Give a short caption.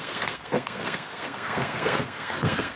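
Cloth and suitcase fabric rustling and scraping in irregular bursts, with small knocks, as hands pull at a winter shirt jammed inside the suitcase. The shirt is snagged in the zipper, which is why the suitcase's lock would not open.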